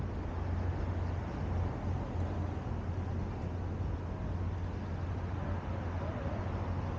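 Steady low rumble of distant road traffic, even and unbroken.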